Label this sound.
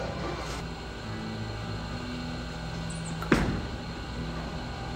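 bowling ball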